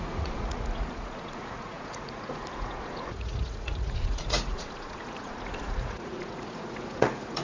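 Eggs frying in a large wok of hot oil, a steady sizzle, with a few sharp clinks of a metal spatula against the wok and tray, the loudest about seven seconds in.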